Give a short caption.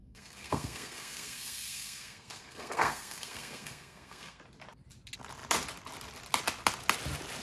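Plastic poly mailer bag crinkling and rustling in hands, with sharp crackles as it is torn open.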